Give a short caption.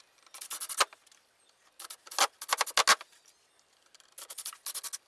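Workshop handling noises: irregular clatters, knocks and scrapes as pieces of wood are fitted, set down and moved, with several sharper knocks among them.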